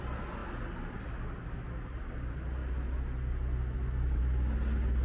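Low, steady rumble of road traffic with a faint engine hum, growing louder toward the end.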